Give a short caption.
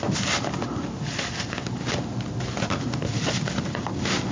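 Fingers squeezing and pulling apart a piece of pressed cotton candy close to the microphone: soft crackling and rustling with many small clicks.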